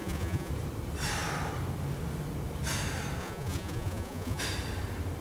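A man's sharp, forceful breaths under exertion, four of them spaced about a second and a half apart, one with each deep squat rep, over a steady low hum.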